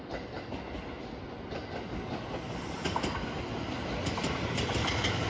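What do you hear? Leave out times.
Rapid Marine Liner electric multiple-unit train approaching and passing close by, its wheels clattering in a rhythm over the rail joints.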